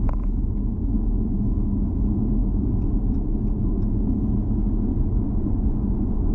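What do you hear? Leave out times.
A car driving at steady speed: a continuous low rumble of engine and tyre road noise.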